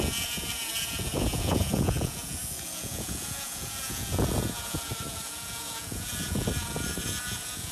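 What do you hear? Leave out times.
Straight die grinder with a small cylindrical burr grinding limestone, refining the edges of a carved relief. The motor whines steadily, its pitch dipping and recovering as the bit bites, with irregular grating scrapes where the burr meets the stone.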